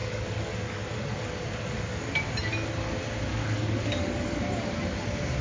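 Distant construction-site work: a steady machinery hum with several sharp metallic clinks, each ringing briefly. A deeper rumble comes in near the end.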